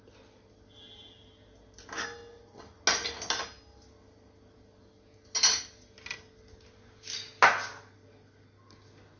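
Long steel spoon scraping and clinking against a stainless-steel pan as soft porridge is scooped out, in about half a dozen separate strokes; the sharpest clink comes near the end.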